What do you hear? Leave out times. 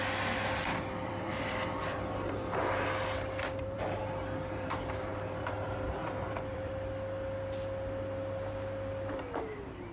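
Canister vacuum cleaner running with a steady whine and rushing air, broken by a few sharp knocks.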